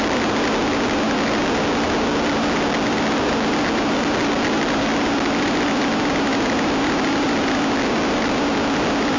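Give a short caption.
Paramotor (powered paraglider) engine running steadily in flight, with a loud rushing noise of air over the microphone.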